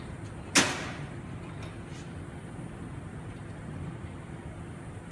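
Aluminum beach cart frame knocking once as it is moved on the table, a single sharp clank about a second in. After it only a low steady room hum, with a couple of light taps.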